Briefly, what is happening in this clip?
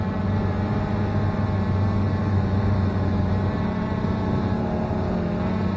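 Cheerson CX-20 quadcopter's four brushless motors and propellers whirring steadily in flight, heard through the drone-mounted camera's own microphone.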